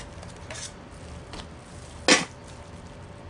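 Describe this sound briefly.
Utensils at work at a crepe stall: several sharp clicks and knocks.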